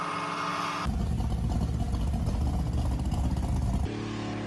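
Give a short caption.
Pickup-truck engines revving hard during burnouts, heard as three abruptly cut clips.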